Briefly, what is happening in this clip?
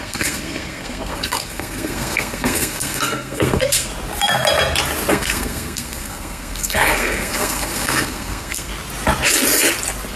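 Close-up eating sounds: chopsticks clicking and scraping on ceramic plates as spicy instant noodles and boiled eggs are picked up and eaten, with mouth sounds of eating between the clicks.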